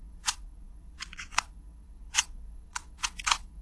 Cable Connection
Plugging in a cable.